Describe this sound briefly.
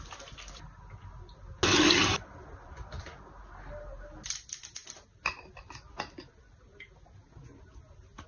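Water running at a sink.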